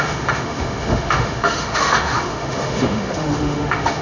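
A utensil stirring ground beef in a pan, with several sharp taps and scrapes against the pan and a low sizzle underneath.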